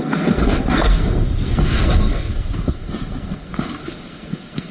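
Rumbling handling noise and rustling on the camera's microphone as it is moved about. Then a few light clicks and taps as a Jetboil stove's cup is handled on the ground, quieter toward the end.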